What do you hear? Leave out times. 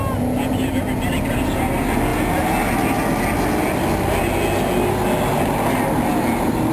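A pack of late model stock cars racing on a paved oval, many V8 engines running together. Their pitch rises and falls in repeated swells as the cars accelerate down the straights and lift for the turns.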